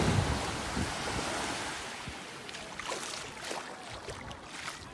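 Small waves washing up on a sandy beach, with wind buffeting the microphone. Loudest at the start, then fading to a softer wash.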